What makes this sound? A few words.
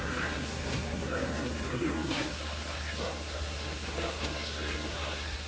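crying man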